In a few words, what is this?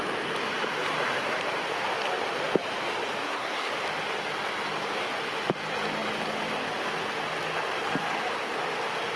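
rain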